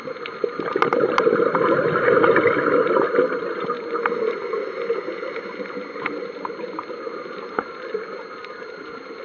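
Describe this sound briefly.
A scuba diver's exhaled bubbles from the regulator, heard underwater.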